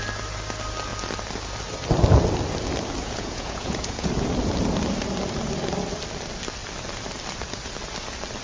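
Steady rain falling, with a sudden low roll of thunder about two seconds in and a softer rumble a couple of seconds later that dies away.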